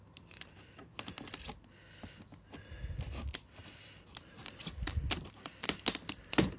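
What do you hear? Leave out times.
Plastic film and cardboard packaging being pulled and torn off a vacuum cleaner's box.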